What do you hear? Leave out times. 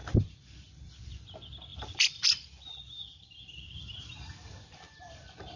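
Cucak jenggot (grey-cheeked bulbul) calling: separate sharp, clipped call notes.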